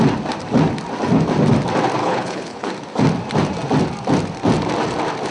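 Stadium crowd noise as a dense, even hubbub, with a supporters' drum beating a thumping rhythm of about two beats a second.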